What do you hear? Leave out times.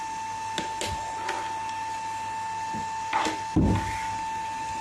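A steady high electrical whine from the powered bench-test setup of a bi-LED projector, under the knocks and clatter of the projector and a tape measure being handled on a wooden desk.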